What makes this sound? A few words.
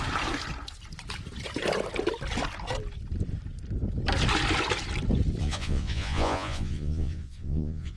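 water scooping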